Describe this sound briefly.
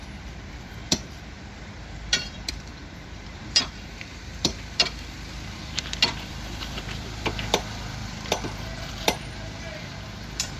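Steel bar knocking and scraping at the mould of a fresh thermite rail weld, breaking it away.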